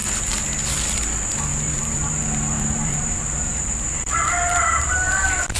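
A rooster crowing faintly in the background about four and a half seconds in, over a low steady hum. About five and a half seconds in, a sudden loud crunching rustle begins as the dry fried noodles are handled.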